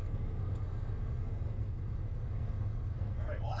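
The car's LQ4 6.0-litre V8 engine is running steadily at cruise, heard from inside the cabin as a constant low drone with no revving.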